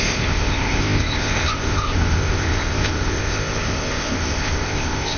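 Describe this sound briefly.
Tractor diesel engine running steadily under load while it pulls a mouldboard plough through wet, muddy ground.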